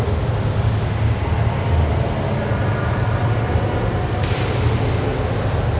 Hepworth Wakefield, West Yorkshire, UK - Hepworth reverberations 2
Another blurred conversation and distant ambient reverb in the Hepworth Wakefield.
(rec. zoom H4n)
6 February, ~16:00